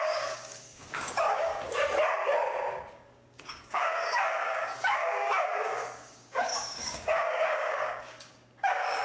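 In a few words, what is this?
dog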